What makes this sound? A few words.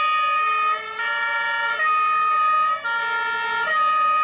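fire engine siren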